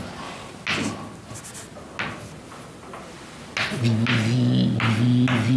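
Chalk writing on a blackboard: a few sharp taps of the chalk striking the board, a second or so apart, with faint scraping between. In the last two seconds a steady low hum runs under the writing.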